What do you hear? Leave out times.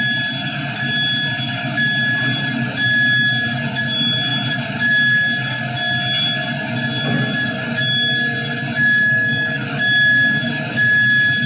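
Large electron-beam welding vacuum chamber's carriage and turntable driving a heavy component into the chamber: a high-pitched warning tone sounds over a low machinery drone.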